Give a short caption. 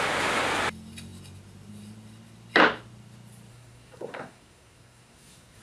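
Hard clicks and knocks of a router base plate and a turned ring insert being handled and set down on a workbench.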